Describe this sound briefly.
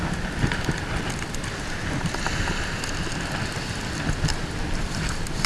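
Wind buffeting and fabric rubbing on a body-worn camera's microphone as the angler moves on the sand.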